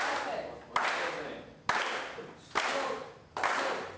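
A group clapping hands together in time, flamenco palmas, about one clap a second, five claps in all, each ringing out in the room. Voices sound faintly under the claps.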